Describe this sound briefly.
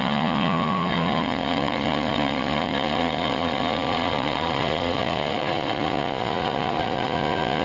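Caged dirt kart's single-cylinder Briggs & Stratton Animal four-stroke engine racing laps, heard onboard at full throttle.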